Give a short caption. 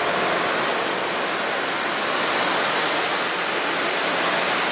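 Three small jet turbines and three electric ducted fans running together at lifting power, a loud steady roar with a high turbine whine that rises and falls several times as the throttle is worked.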